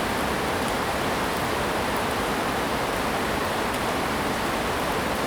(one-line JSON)
{"title": "綠動奇蹟, 桃米里 Puli Township - Heavy rain", "date": "2015-08-26 17:25:00", "description": "Heavy rain, Traffic Sound\nZoom H2n MS+XY", "latitude": "23.94", "longitude": "120.93", "altitude": "463", "timezone": "Asia/Taipei"}